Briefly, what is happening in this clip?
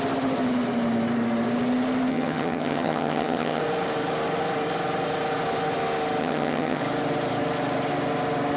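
Turbocharged three-cylinder two-stroke Arctic Cat Thundercat snowmobile engine, built for 516 hp, running steadily at low speed.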